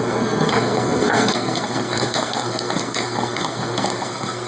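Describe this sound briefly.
Nut driver turning the float bowl bolts on a Holley 600 carburetor: scattered light metallic clicks and ticks of the tool on the bolt heads and of the carburetor being handled, over a faint steady hum.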